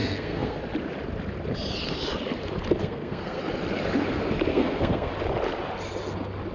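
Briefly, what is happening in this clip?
Shallow waves washing and splashing at the shoreline, with wind buffeting the microphone.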